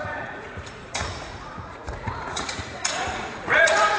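Steel training longswords striking and clashing several times, each hit leaving a short metallic ring, with the hardest clash near the end. Short voices or shouts come between the hits.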